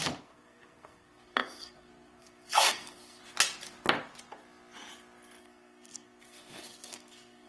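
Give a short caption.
Blue painter's tape pulled off the roll in several short rips, mixed with sharp taps as the tape and a small wooden moulding piece are handled on a cutting board. A faint steady hum runs underneath.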